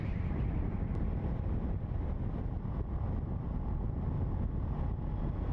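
Enduro motorcycle running under way, its engine noise mixed with heavy wind rush on the microphone.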